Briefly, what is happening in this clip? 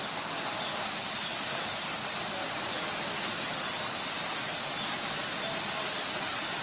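Cicadas droning steadily in a continuous high-pitched chorus.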